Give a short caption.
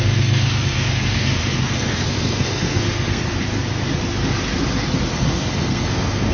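Passenger train passing close by.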